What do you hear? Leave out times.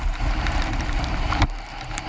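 Wind rumble and rain spattering on the microphone of a scooter riding through heavy rain, with wet-road hiss.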